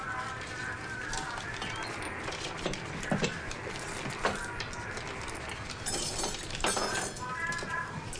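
Crockery and cutlery clinking at a table in a run of scattered small clicks, with indistinct high voices near the start and again toward the end.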